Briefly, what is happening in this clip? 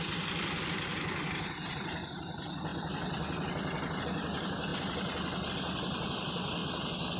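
An engine running steadily at idle with an even low pulse, under a constant broad hiss.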